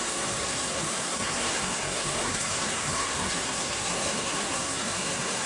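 Steady din of factory machinery: an even hiss with a constant tone running through it.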